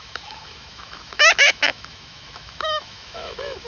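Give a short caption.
Parakeets calling.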